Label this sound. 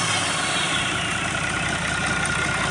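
diesel engine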